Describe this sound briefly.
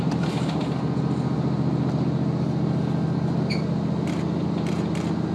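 Diesel railcar running, heard from inside the carriage: a steady engine drone under the rolling noise of the wheels, with a few short clicks.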